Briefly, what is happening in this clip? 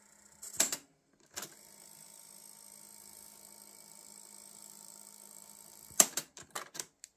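Sanyo M9998LU cassette deck's piano-key transport: the keys clunk as playback is stopped.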